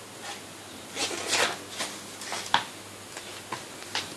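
Pages of a paperback comic book being handled and turned: a few short paper rustles, the sharpest about two and a half seconds in.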